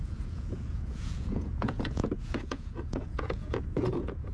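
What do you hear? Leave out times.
Sharp knocks and taps of a mackerel and a plastic measuring rule being handled against a plastic sit-on-top kayak.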